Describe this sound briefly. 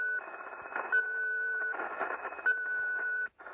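Shortwave radio receiving an unidentified beeping signal near 4185 kHz over static hiss.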